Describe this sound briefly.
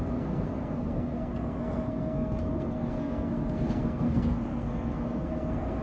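Double-decker bus under way, heard from the upper deck.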